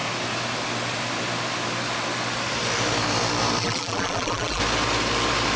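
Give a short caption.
A 2005 2.5-ton Lennox central air-conditioner condenser with a Copeland scroll compressor running: a steady rush of air from the condenser fan over a low steady hum. It runs normally in the owner's view.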